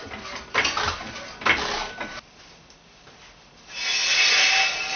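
Hydraulic floor jack being pumped to lift the car, its handle and ratchet clanking in about three strokes under a second apart, followed after a pause by about a second of hissing, scraping noise near the end.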